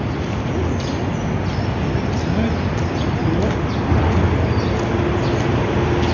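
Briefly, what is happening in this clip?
City park ambience: a steady hum of distant traffic with faint voices and birds, and scattered light clicks.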